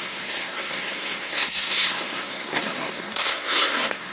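River water running through a cleared culvert channel, a steady rushing hiss. There are brief louder bursts about two seconds in and a sharp knock about three and a half seconds in.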